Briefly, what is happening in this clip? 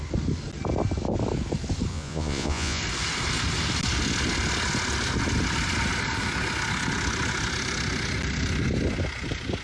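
Light propeller plane, a Piper Cub, passing close on its landing rollout.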